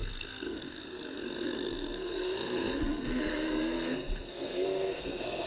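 Motocross bike engine revving hard under load, its pitch climbing for a couple of seconds, dropping briefly about three and a half seconds in, then rising again as it powers up a steep dirt hill. Wind rumble on the microphone.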